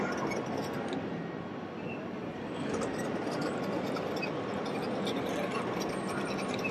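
Steady background noise of a large hall with faint scattered clicks. It dips slightly about one to two seconds in.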